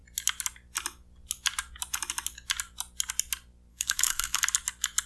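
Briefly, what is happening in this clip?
Typing on a GMMK mechanical keyboard fitted with clicky Kailh Bronze (thick gold) speed switches and pudding keycaps.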